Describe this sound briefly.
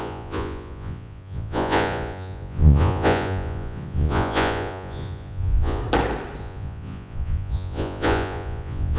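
Squash rally.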